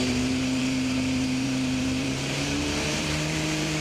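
Portable fire pump engine running hard, pushing water through the hose lines. Its pitch rises a little about two-thirds of the way through.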